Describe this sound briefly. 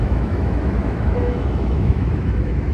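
Siemens Charger diesel locomotive of a Capitol Corridor train idling at the platform, a steady low engine rumble.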